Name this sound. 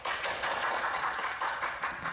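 applause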